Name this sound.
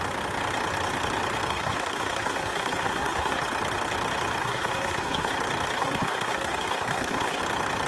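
diesel engine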